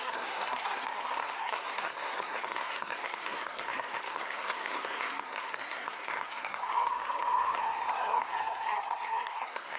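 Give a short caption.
Sustained clapping by many hands, with voices calling out over it several times.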